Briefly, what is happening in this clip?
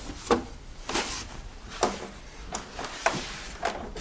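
Cloth rubbing and scrubbing over a hard surface in quick, irregular strokes.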